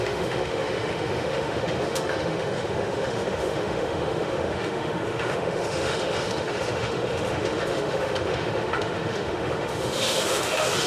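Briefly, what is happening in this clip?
Thin slices of soy-and-pineapple-marinated beef frying in oil in a pan.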